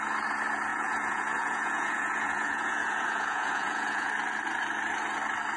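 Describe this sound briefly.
STARS air ambulance helicopter running steadily on the helipad, its turbine engines and rotor turning at ground idle before liftoff.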